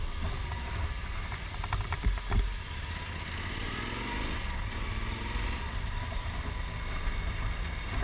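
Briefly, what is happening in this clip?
Motorcycle riding noise on a bike-mounted camera: wind rushing over the microphone over the engine's low rumble.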